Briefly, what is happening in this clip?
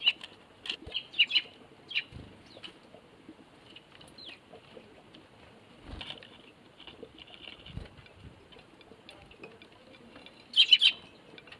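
Eurasian tree sparrows chirping in short, scattered calls at a seed feeder, with wing flutters as birds land and take off.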